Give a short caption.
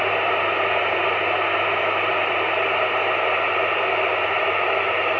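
FM receiver on the ISS 145.800 MHz downlink putting out loud, steady open-channel hiss: the space station's signal has dropped between transmissions.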